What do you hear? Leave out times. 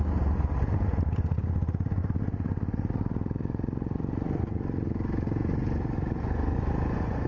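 Yamaha XT660Z Ténéré motorcycle's single-cylinder engine running steadily under way, its pitch rising and falling a little with the throttle.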